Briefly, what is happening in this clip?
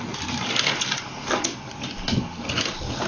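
Battery-powered BRIO toy trains whirring along wooden and plastic track, with frequent clicks and knocks as wheels cross track joints and the trains are handled.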